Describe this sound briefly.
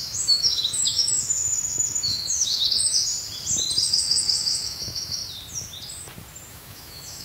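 A songbird singing faintly: quick runs of high twittering notes in three bouts.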